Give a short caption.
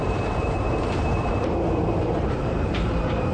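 Cabin noise inside a battery-electric low-floor bus cruising at about 60 km/h on a motorway.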